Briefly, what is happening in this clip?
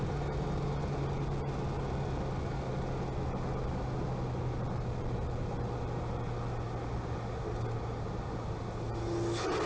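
Turbocharged Mk1 Mazda MX-5 four-cylinder engine running, heard close up in the engine bay.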